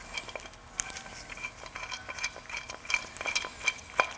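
Irregular light metallic clicks and clinks as a quarter-inch Allen key turns the bearing-support bolts out of an aluminium differential cover, backing them out all the way.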